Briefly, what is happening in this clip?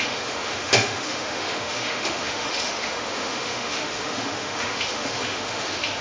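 Oil sizzling steadily with small crackles as grated-batter fritters fry in a pan.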